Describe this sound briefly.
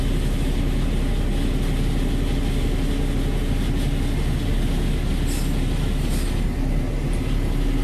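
Yard tractor's diesel engine running while driving, heard from inside the cab, with knocks and rattles from the empty trailer.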